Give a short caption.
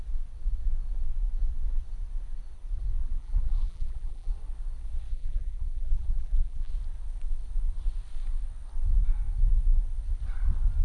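Low, uneven rumble of wind buffeting the camera microphone outdoors, with a few faint rustles in the grass.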